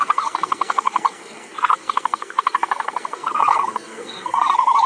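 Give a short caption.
An animal call recording, offered as the ostrich's sound, plays a series of fast rattling trills, six or seven in a row with short pauses between them.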